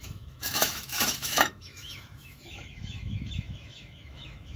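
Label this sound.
clinking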